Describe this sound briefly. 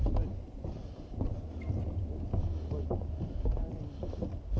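Footsteps of several hikers on a wooden boardwalk, an irregular run of thuds on the planks, with wind rumbling on the microphone.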